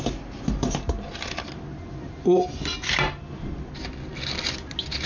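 Trangia aluminium mess tin and its lid clinking and knocking against a stainless steel mixing bowl as the tin is handled and opened, with a loud clank about two and a half seconds in. Baking paper rustles near the end as the lid comes off.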